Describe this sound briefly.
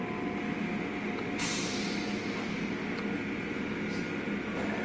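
Automatic car wash running, heard from inside the car: a steady rush of water spray pouring over the car under a constant machinery hum, with a few short hissing bursts of spray.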